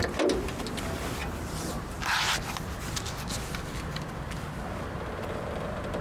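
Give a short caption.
Irregular clicks, knocks and short rattles of a car's doors and interior fittings being worked by hand.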